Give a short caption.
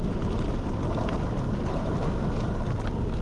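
Calibre Bossnut mountain bike rolling down a dirt woodland track, heard from a camera mounted on the bike: a steady rumble of tyres on dirt and wind buffeting the microphone, with scattered clicks and rattles.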